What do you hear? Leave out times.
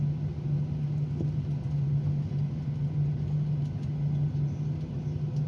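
Steady cabin noise inside a Boeing 737-800 moving on the ground: a continuous low hum from the engines and air conditioning.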